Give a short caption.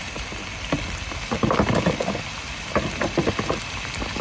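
Chopped onions and vegetables sizzling steadily in a frying pan.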